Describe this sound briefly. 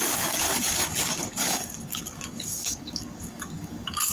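Popcorn being chewed.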